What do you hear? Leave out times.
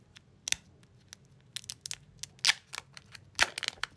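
Unboxing handling noise from a cardboard phone box and the plastic film wrapping a new phone: crinkly tearing and crackling with scattered clicks.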